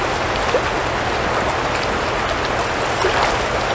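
Steady outdoor ambience beside a city river: an even hiss of flowing water and distant traffic, with a faint low hum underneath.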